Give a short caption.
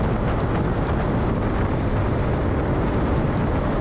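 Steady wind rush on the microphone over the low drone of a road vehicle travelling at speed, unchanging throughout.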